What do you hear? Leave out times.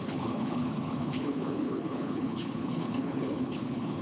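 Commercial gas wok burners running at high flame with a loud, steady rush, with the clatter of a metal ladle against a carbon-steel wok as noodles are stir-fried.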